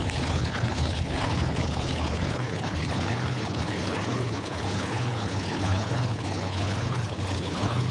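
Supercharged AA/gasser drag-car engines idling loudly at the start line. From about two and a half seconds in, the sound settles into an uneven lope of a little under two pulses a second.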